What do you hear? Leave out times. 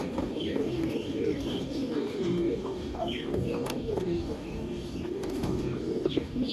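Domestic pigeons cooing, a continuous low murmur, with scattered brief high chirps.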